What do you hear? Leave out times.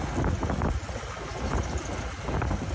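Wind rushing over the microphone with a Yamaha motor scooter's engine and road noise as it rides at low speed.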